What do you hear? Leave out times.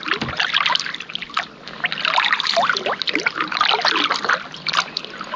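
Kayak paddle strokes in calm water: irregular small splashes, with water trickling and dripping off the blade.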